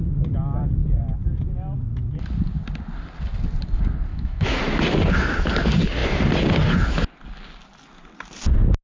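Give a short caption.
Wind buffeting the microphone.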